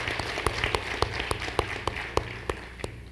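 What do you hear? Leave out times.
Applause from a small audience.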